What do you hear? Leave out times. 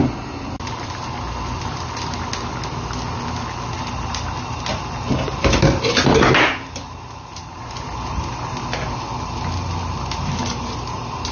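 Tomato and fish broth simmering in a frying pan, a steady bubbling hiss.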